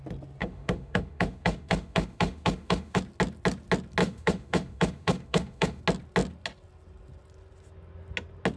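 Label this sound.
hammer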